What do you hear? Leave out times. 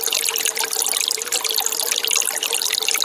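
Water trickling steadily, a dense run of tiny splashes, with a faint even hum beneath it.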